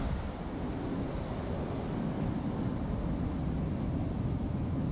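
Water rushing and splashing steadily around an inflatable raft tube sliding down a water slide, with wind rumble on the camera microphone.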